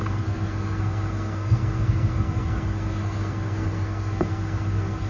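Steady electrical hum with background hiss: room tone on the recording microphone, with a few soft low bumps about one and a half seconds in and again near the end.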